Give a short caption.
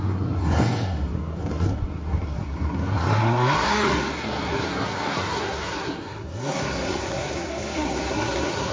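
Super Gas dragster V8 engines at the starting line, running and being revved.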